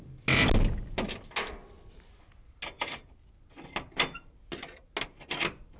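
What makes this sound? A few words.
footsteps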